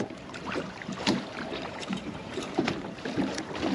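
Small waves lapping and slapping against the hull of a 22-foot Bulls Bay boat, with scattered sharp knocks and clicks.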